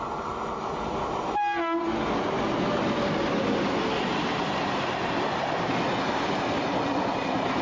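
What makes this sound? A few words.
train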